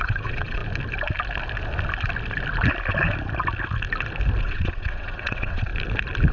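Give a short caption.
Muffled underwater water noise picked up through a GoPro's waterproof housing: a steady wash with a low, surging rumble.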